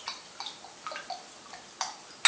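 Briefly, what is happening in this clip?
Worcestershire sauce dripping from its upturned bottle into a glass measuring cup: a run of small drips and ticks.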